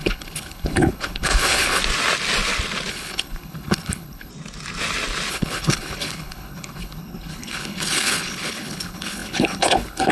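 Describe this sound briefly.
Intermittent crinkling and rustling of something being handled, in several short bursts.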